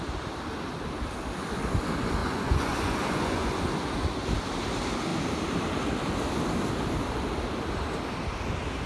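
Storm-driven surf breaking and washing up a sandy beach in a steady rush, with wind buffeting the microphone in an uneven low rumble.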